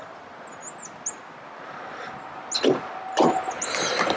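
Pickup truck door being opened: a few short knocks, then a sharp click of the door handle and latch releasing near the end.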